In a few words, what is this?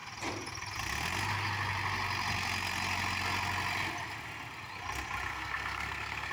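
tractor engine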